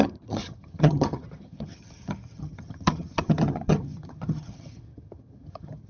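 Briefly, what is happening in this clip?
Hard-shell card briefcase with a metal frame being slid out of its cardboard box and handled, giving a run of irregular knocks, clicks and scrapes.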